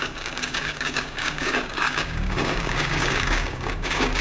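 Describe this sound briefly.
Ice cubes clinking and rattling against a tall drinking glass as an iced coffee is stirred, a quick, uneven run of small clicks.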